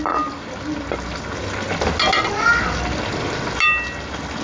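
Serving spoon scooping cooked white rice and clinking against the pot and a plate: about six sharp clicks, each with a short ring, the loudest about four seconds in, over a low kitchen hiss.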